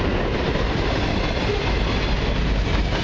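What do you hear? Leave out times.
Mixed freight train of autoracks and boxcars rolling past at speed: a steady rumble of steel wheels on rail, with faint clicks of the wheels over the rail joints.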